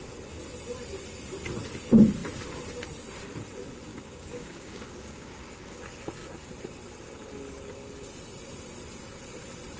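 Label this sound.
room tone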